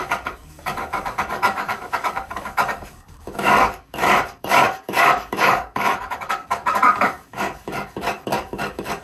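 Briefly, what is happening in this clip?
Hobby knife blade scraping a painted surface in quick repeated strokes, roughing up the paint so CA glue will stick.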